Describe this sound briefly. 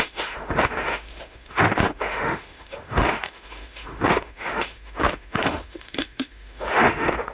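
Fingertips rubbing and poking into both ears of a binaural microphone as finger ear cleaning.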